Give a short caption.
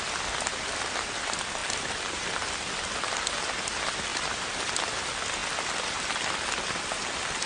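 Waterfall splashing into a pool: a steady, even rush of falling water with fine spattering.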